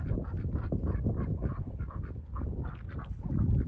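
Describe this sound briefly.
Domestic white ducks quacking repeatedly as they are herded along.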